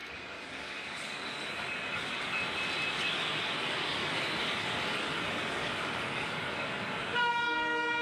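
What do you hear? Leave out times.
Indian Railways train horns.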